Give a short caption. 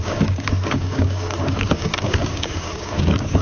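Bicycle tyres rolling over a gravel road, with a dense stream of small clicks and rattles over a steady low rumble.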